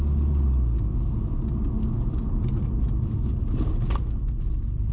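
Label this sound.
car engine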